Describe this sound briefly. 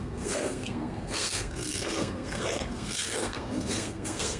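Raw sugar cane being bitten, torn and chewed with the teeth.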